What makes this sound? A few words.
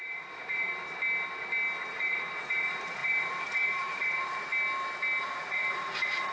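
model train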